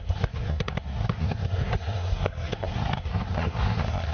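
Aerial fireworks bursting: a rapid string of sharp cracks and bangs over a continuous low rumble.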